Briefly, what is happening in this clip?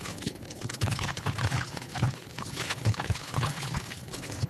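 Bare hands squeezing and crumbling reformed gym chalk into powder: dense, irregular crunching and crackling as the chalk chunks break apart, with soft thuds of handfuls pressing into the powder.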